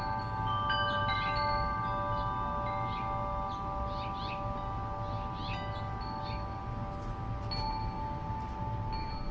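Wind chime ringing: several long overlapping tones hang on, with occasional higher notes struck, and a cluster of louder fresh strikes near the end.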